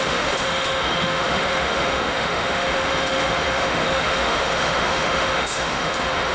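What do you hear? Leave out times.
Norfolk Southern diesel-electric locomotives running as they roll slowly past, a loud, steady engine sound with a constant whine over it. A few light clicks are heard now and then.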